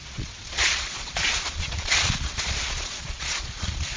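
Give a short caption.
A hiker's footsteps on a rocky, leaf-strewn trail.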